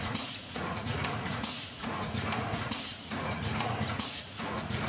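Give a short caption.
AMTEC VERTIwrap S100XL vertical form-fill-seal packaging machine running, a fast, even rhythm of knocks over a steady hum as it forms, seals and drops bags one after another.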